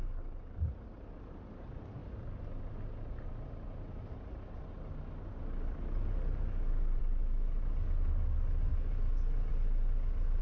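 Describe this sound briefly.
Jeep SUV crawling down a rutted dirt track: a steady low rumble of engine, tyres and body vibration picked up by a bonnet-mounted camera.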